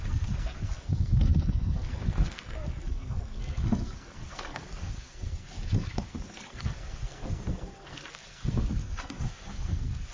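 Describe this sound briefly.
Canoe paddling on a river: paddle strokes and water splashing close by, with gusts of wind rumbling on the microphone as the loudest sound.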